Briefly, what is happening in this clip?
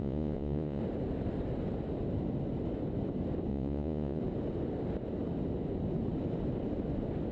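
Wind rushing over the microphone of a bicycle-mounted camera during a fast downhill descent: a loud, steady low rumble.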